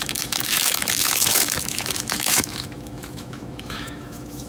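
Foil wrapper of a Pokémon Darkness Ablaze booster pack crinkling as it is torn open by hand, stopping a little over halfway through.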